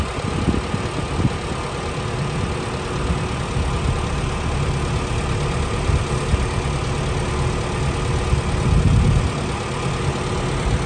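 A steady low mechanical rumble with a faint constant hum, and wind buffeting the microphone near the start and again about eight and a half seconds in.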